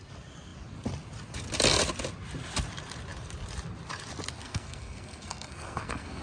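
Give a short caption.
Aluminium foil crinkling and a metal baking tray knocking softly as a foil-covered roasting tray is handled and lifted out of a brick oven.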